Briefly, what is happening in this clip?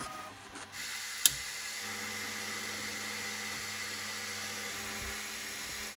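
Creality K2 Plus 3D printer running with a quiet, steady hum and a faint whine from its fans and motors.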